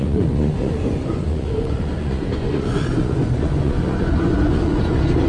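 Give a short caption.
A mixed freight train's boxcars and tank cars rolling past at close range, heard from inside a vehicle: a steady low rumble of wheels on rail, with dense clicking as the wheels run over the rail joints.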